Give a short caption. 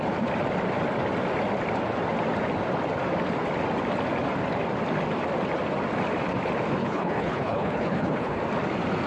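Fast-flowing stream rushing over and around rocks: a steady, unbroken rush of water.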